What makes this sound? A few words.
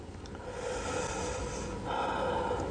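breathing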